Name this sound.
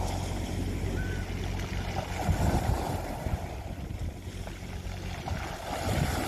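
sea waves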